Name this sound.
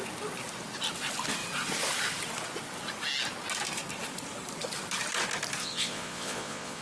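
gull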